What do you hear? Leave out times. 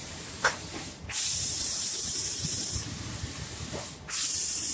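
Automatic painting machine's spray gun hissing as it sprays a finish coat of paint.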